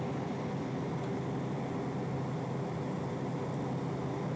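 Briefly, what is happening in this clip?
Steady drone of a small propeller aircraft's engine and propeller, heard from inside the cabin in flight.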